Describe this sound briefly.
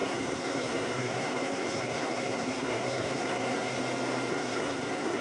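Car's engine and road noise picked up inside the cabin by a dashboard camera, sped up with the time-lapse footage into a steady high whine.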